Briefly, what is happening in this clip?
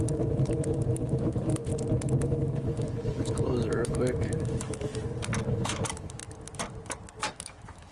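Wood stove being loaded: split logs knocking against the firebox as they are pushed in through the open door, with the fire crackling.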